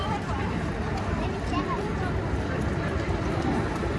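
Indistinct chatter of passers-by walking past, over a steady low rumble.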